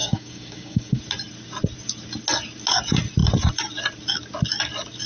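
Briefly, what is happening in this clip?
A metal spoon tapping and clinking against a bowl as seasonings are stirred into oil, in a string of irregular knocks and light clinks.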